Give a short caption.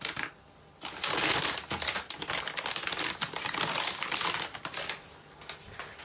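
Flour poured from a plastic bag into a plastic tub.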